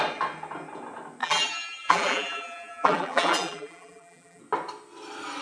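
Forged steel pieces set down and shifted on a metal-topped workbench: about six sharp clanks with a ringing metallic tone, with scraping and sliding between them.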